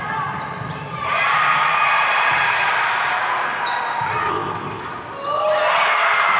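Volleyball rally in a gym: sharp slaps of hands and arms striking the ball, with a crowd shouting that rises about a second in and swells into cheering near the end.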